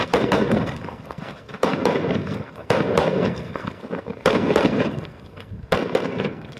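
Semi-automatic rifle fired in double taps: six pairs of shots, about a quarter second between the two shots of a pair and a second or more between pairs, each shot trailing off in a short echo.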